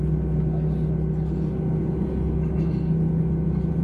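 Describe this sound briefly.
Cabin noise inside an Airbus A320-232 as it taxis: a steady rumble and hum from its IAE V2500 engines at taxi power.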